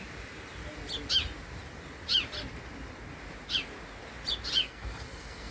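House sparrow chirping: short, sharply falling cheeps, given in about four bursts a second or so apart, several of them doubled.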